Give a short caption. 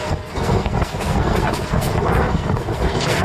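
MDmot diesel railcar train running, with heavy wind buffeting the microphone: a steady rumble full of irregular knocks and rattles, with a faint steady tone underneath.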